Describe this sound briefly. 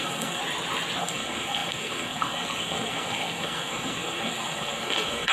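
A spoon clinking and knocking against a bowl while kachumbari salad is mixed.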